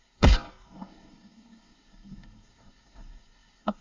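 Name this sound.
shotgun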